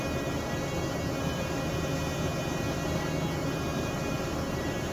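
Steady, unchanging hum of running machinery in a ship's fuel oil purifier room: pumps and electric motors, with several constant tones over a low rumble.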